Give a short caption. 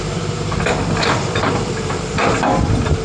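Hitachi hydraulic excavator working: its diesel engine runs steadily under load while the steel bucket digs and scrapes through soil, with repeated clanks, rattles and scraping.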